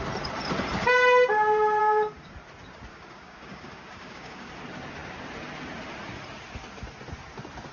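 A miniature railway locomotive sounds a short two-note toot about a second in, a higher note then a longer lower one, as the train enters a tunnel. Before it, the train's running rumble.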